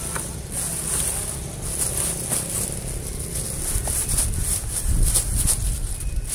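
Plastic bag and potting soil being handled by gloved hands: crackling rustles and scrapes, densest in the middle, over a low rumble of wind on the microphone and a steady high hiss.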